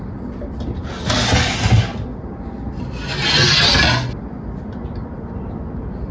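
Two scraping slides of cookware across a stone countertop, each lasting about a second. The second, louder one is a black ridged grill plate being pushed into place.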